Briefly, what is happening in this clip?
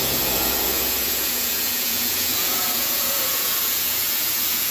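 A CNC machine running as it machines a metal part, a steady hiss with a hum of steady tones whose pitches shift now and then.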